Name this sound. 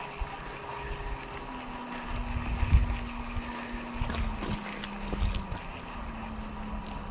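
wind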